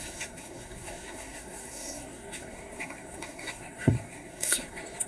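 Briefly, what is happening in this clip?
Scattered handling sounds of panipuri being prepared at a table: a few soft thumps and crisp taps of puris, fingers and glass bowls.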